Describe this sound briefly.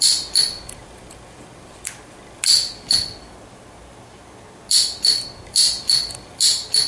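Small push-pull frame solenoid snapping as a push-button control circuit fires it, in a test of the trigger for a homemade airgun hammer valve.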